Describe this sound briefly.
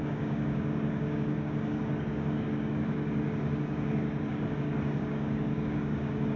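Wake boat's inboard engine running steadily at wakesurfing speed, a constant drone, over the rush of water churned up in the wake.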